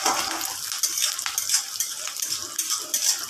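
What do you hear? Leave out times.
Sliced onions and dried red chillies sizzling in hot mustard oil in a steel kadai, with a spatula scraping and clinking against the pan as they are stirred.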